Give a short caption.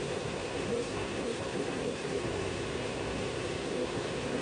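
Suzuki Raider 150 single-cylinder four-stroke engine free-revving on a paddock stand.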